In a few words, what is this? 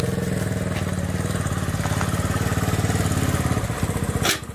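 motorcycle engine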